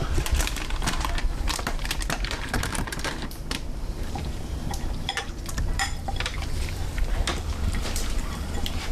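Brown paper grocery bag crinkling and rustling as frog legs are shaken in seasoned flour inside it to coat them: an irregular run of crackles.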